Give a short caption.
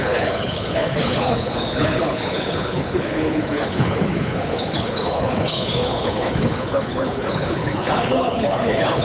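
Basketball bouncing on a hardwood gym floor during play, with players' voices and chatter echoing in a large hall.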